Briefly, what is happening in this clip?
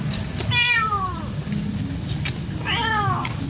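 Captive crows calling.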